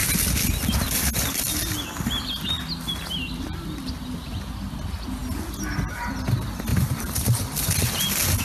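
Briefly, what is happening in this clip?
Hoofbeats of a two-month-old paint horse foal galloping and bucking on grass pasture.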